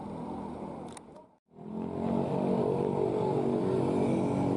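A heavy vehicle's diesel engine running hard on a steep climb. The sound cuts out for a moment about one and a half seconds in, then comes back louder, with the pitch shifting slightly as the revs change.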